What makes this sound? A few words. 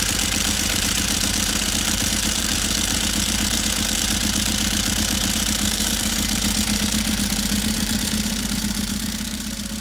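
motorcycle engine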